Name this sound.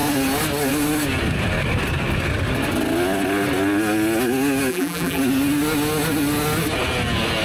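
motorcycle engine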